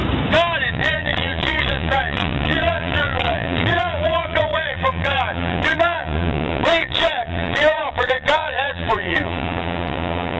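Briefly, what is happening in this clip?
A man's loud, unintelligible shouted preaching over street traffic, with motorcycles and cars passing.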